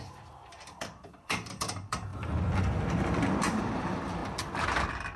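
A door being pushed open, with sharp clicks and knocks, then a loud rustling and rumbling noise for about three seconds.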